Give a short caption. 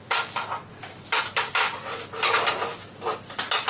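Paintbrushes and pens rattling and clinking in jars as they are rummaged through, in uneven clusters of sharp clicks.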